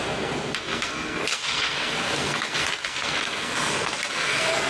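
Ice hockey game in a rink, heard from the stands: a steady din of skates on ice and the arena, broken by a handful of sharp clacks of sticks and puck.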